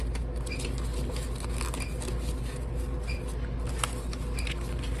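Paper banknotes being handled and flicked through a stack, with light rustling and crinkling and a few faint clicks over a low steady hum.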